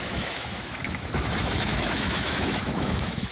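Wind buffeting the microphone over choppy sea water splashing and sloshing against a small boat's hull.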